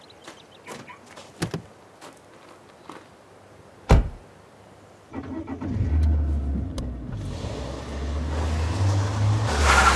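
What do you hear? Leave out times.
Footsteps and a car door shutting.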